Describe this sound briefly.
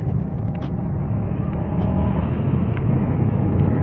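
A steady low mechanical rumble with no speech, with a few faint light clicks of a chainsaw carburetor and its small metal parts being handled.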